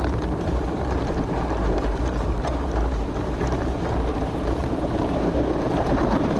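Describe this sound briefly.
LEGO trains rolling past on plastic LEGO track right beside the camera: a steady rumble and clatter of wheels on the track and switches.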